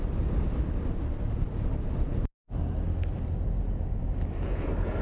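Wind rushing over the microphone of a moving Bajaj Dominar 400 motorcycle, with the bike running underneath as a steady low rumble. The sound cuts out for a split second about two and a half seconds in, then carries on.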